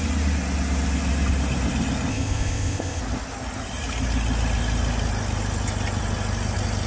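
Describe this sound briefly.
Audi R8's 4.2-litre V8 starting up: a brief crank.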